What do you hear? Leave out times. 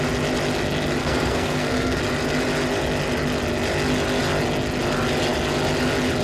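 Engines running at a steady, loud drone made of several steady tones.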